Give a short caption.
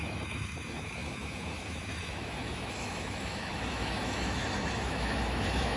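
Yokosuka–Sobu Rapid Line electric commuter train moving along an underground platform: a steady rumble of wheels on rails, with a few faint clicks over the rail joints.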